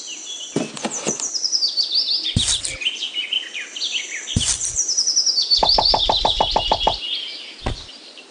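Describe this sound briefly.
Songbirds chirping and twittering in a birdsong ambience.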